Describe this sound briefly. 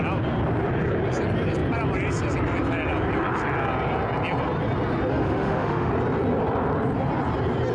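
Jet noise from a Sukhoi Su-57 twin-engine fighter in flight: a loud, steady rushing roar that holds for the whole stretch.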